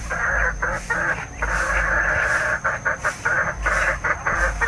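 Chickens clucking and calling: a dense, continuous chatter broken by many short pauses.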